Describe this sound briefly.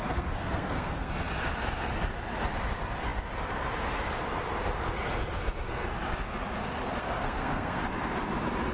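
Porter Embraer E2 airliner taxiing, its Pratt & Whitney PW1900G geared turbofans giving a steady low rumble at low thrust. Wind buffets the microphone.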